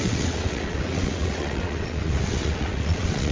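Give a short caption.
CSX freight train rolling past close by: a steady rumble of freight cars with repeated clicks of steel wheels over rail joints.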